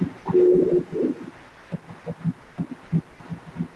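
A quiet pause on a video-call audio feed: only faint, short low knocks and a brief faint hum about half a second in, with no words.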